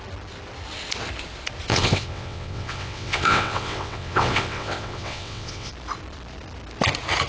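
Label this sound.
metal tools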